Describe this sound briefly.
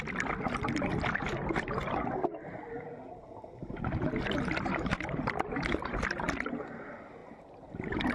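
Scuba diver breathing through a regulator underwater.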